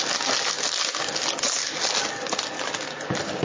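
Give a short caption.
Trading cards handled and shuffled by hand.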